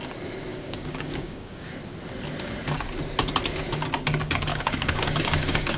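Typing on a computer keyboard, faint: a few scattered keystrokes, then a quick, steady run of keystrokes from about two and a half seconds in.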